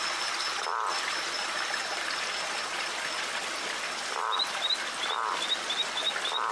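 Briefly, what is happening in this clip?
Frogs croaking.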